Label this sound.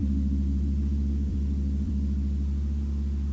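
gong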